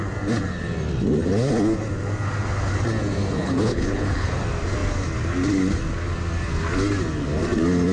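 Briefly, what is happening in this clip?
Yamaha 250 two-stroke dirt bike engine revving hard and falling off again and again as the rider pins the throttle out of turns and shuts off before corners and jumps.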